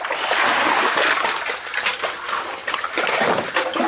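Water splashing and sloshing as a net is lifted and worked in shallow water, strongest in the first second and a half, with a few sharp clicks or knocks later on.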